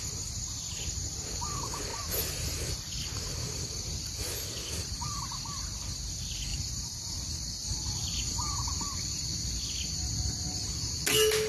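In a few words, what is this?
air rifle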